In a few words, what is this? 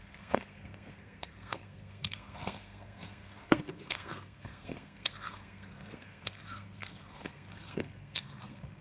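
chewing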